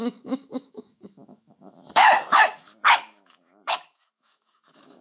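A dog vocalising: a quick run of short, pitched yips at about four a second, then four loud, sharp barks between about two and four seconds in. A low, steady rumble starts near the end.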